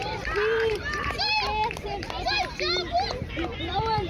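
Children shouting and calling out over one another, many high-pitched voices overlapping without a break.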